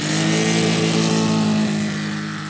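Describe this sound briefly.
Radial engine of a large-scale RC Yakovlev Yak-55M model opening up for takeoff.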